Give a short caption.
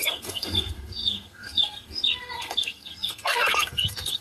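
Francolin chicks peeping in short, high, continual calls while they peck and scratch at feed in loose soil.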